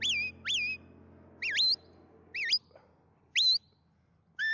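Shepherd's metal sheepdog whistle blown in a string of about six short, sharp notes, each sweeping up and falling back in pitch: whistle commands to a working border collie.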